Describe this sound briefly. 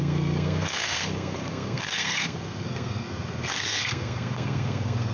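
Hand tools working the crankcase bolts of a Honda Megapro engine.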